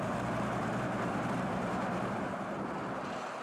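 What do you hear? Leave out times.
Engine of the Sutton Miniature Railway's streamlined 15-inch gauge locomotive running steadily as it passes.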